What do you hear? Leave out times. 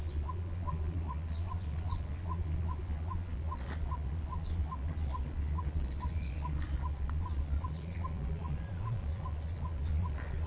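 Outdoor rural ambience.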